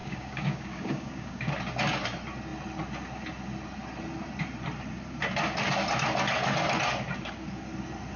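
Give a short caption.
Komatsu PC78US mini excavator's diesel engine running steadily while its steel bucket scrapes and knocks on stones, with scattered clanks.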